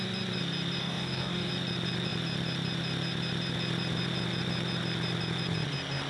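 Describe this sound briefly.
Neewer quadcopter's electric motors and propellers humming steadily, with a high whine above the hum.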